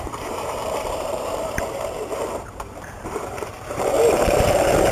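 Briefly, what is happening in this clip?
Razor electric scooter riding over a rough dirt track, its small wheels rattling over the bumps.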